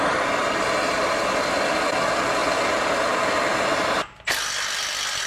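MAP gas torch burning at full flame with a steady loud hiss, heating a seized exhaust nut. After a brief break near the end, a small electric impact runs on the nut to spin it off.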